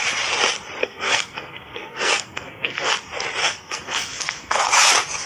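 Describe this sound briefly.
Refrozen block ice coated in matcha powder being bitten and chewed close to a clip-on microphone: a run of sharp, irregular crunches.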